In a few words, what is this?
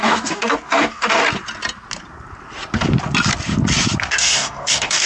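rubbing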